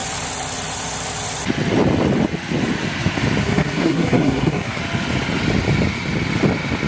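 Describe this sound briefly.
Tractor engine running steadily with a high whine over it.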